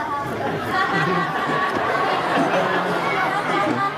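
Many voices talking over each other at a steady level: a theater audience chattering.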